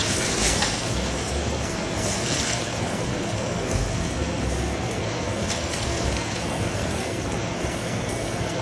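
Steady low rumble and hiss of background machinery, with a few faint light knocks or splashes.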